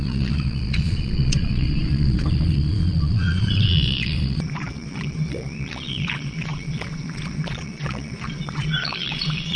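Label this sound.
birds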